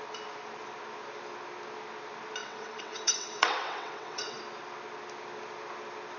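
Small steel screws and washers clinking and clicking as they are handled on a workbench, with a few scattered light clicks and two sharper, ringing clinks about three seconds in. A steady low machine hum runs underneath.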